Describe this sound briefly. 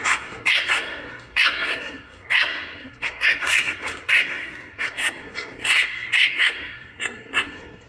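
French bulldog puppies play-fighting, yapping out a long run of short, sharp barks and yips, often several in quick succession.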